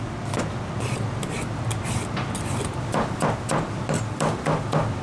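Cleaver chopping pumpkin and striking a plastic cutting board: two knocks near the start, then a quick run of about seven chops, roughly three a second, in the second half.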